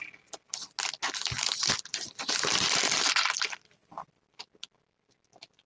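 Foil wrapper of a Panini Totally Certified basketball card pack being torn open and crinkled by hand. The rustling is heaviest from about two and a half to almost four seconds in, then stops, leaving only a few faint ticks.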